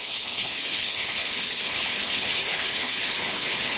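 Zip line trolley pulley rolling along the steel cable: a loud, steady hiss.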